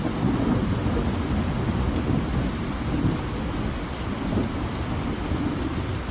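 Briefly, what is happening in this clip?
Steady rain hiss.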